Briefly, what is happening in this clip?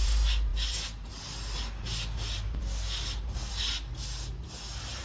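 Aerosol spray can with a straw nozzle hissing in about a dozen short bursts as it is sprayed onto a car's front wheel hub and studs.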